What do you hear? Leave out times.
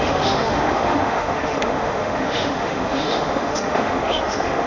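Distant passenger train running along the hillside, a steady even rumble, with birds giving short high chirps over it again and again.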